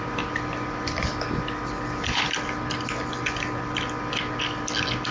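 Transformers Deluxe Class Ratchet plastic action figure being handled and transformed: irregular small clicks and snaps as its plastic parts are turned and locked into place.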